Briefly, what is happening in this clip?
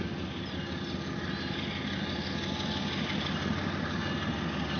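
Diesel freight locomotive engine running as the train approaches at low speed, growing steadily louder, with a few sharp clanks of wheels over the rails.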